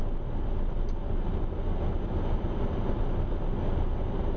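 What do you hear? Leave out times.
Steady road noise of a moving car: engine and tyre hum on a wet, slushy road.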